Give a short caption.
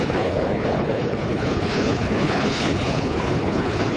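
John Deere 7950 self-propelled forage harvester working flat out, chopping maize: a steady heavy engine drone with a constant whine from the chopping and blowing machinery on top.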